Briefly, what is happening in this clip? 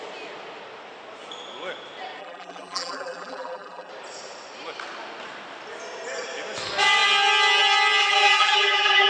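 Basketball game in a sports hall.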